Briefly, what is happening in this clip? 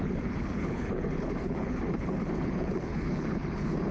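Steady, loud rush of wind and road noise on a handlebar-mounted camera while riding along a busy road, with vehicle engine noise underneath.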